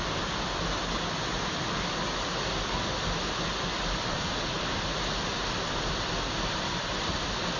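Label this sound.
waterfall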